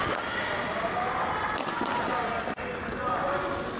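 Badminton rally: racket strings hitting a shuttlecock back and forth, with sharp cracks about a third of a second in and again near two seconds in.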